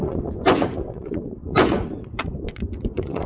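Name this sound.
rifle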